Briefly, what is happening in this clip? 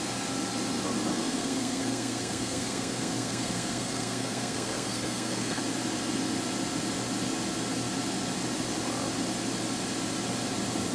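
1995 Toyoda CNC horizontal machining center running with a steady mechanical hum.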